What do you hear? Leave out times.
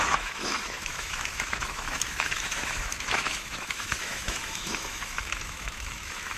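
Mountain bike riding down a dirt trail: a steady rush of tyre and air noise with frequent rattles and knocks from the bike over bumps.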